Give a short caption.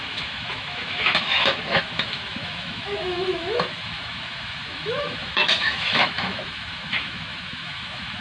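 Metal spatula scraping and clacking against a metal wok and a ceramic plate while scooping candied hog plums out of thick sugar syrup: four short bursts of sharp clatter over a steady low hiss.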